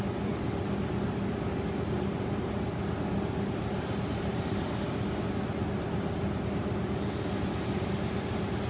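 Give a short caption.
CKD Blansko twin-column vertical lathe running under power: a steady electric-motor and drive hum with constant low tones, unchanging throughout.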